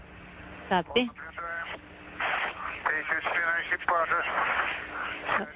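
Radio voice transmission: a man speaking in short phrases over a noisy communication channel, with a steady hum underneath.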